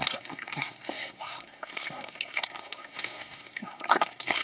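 Gloved hands groping through thick wet mud, squelching and sloshing in a string of short, irregular wet sounds, with one louder splash a little after three and a half seconds in.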